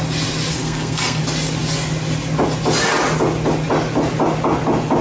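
Metal spoon stirring a stainless steel pot of soup on a gas range. From about halfway in, it knocks and scrapes against the pot's sides in a quick, even rhythm of about four strokes a second.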